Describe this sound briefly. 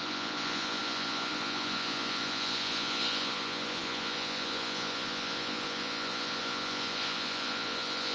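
Woodworking workshop machinery running.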